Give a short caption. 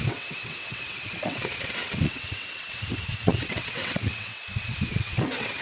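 Automatic triangle nylon tea bag packing machine running in its cycle.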